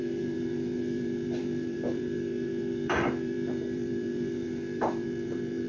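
Steady low electrical hum, with a few light knocks from handling things on the table, the loudest about three seconds in and a smaller one about five seconds in.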